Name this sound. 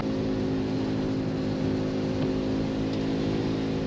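car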